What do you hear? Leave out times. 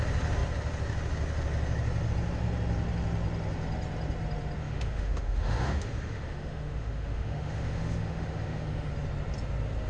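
Cab interior of a 352 Peterbilt cabover semi under way: its diesel engine drones loudly, with road noise.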